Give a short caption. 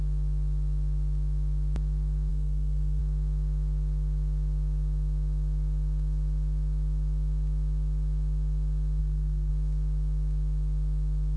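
Steady low electrical hum: one unchanging deep tone with fainter overtones above it, and no other sound.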